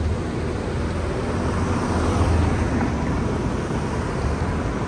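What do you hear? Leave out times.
City street traffic: a steady rumble of cars.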